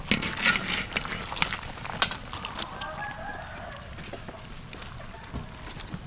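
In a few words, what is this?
rooster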